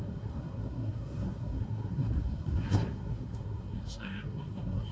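Steady low rumble of a car driving on an asphalt road, heard from inside the cabin, with a brief sharper sound about halfway through.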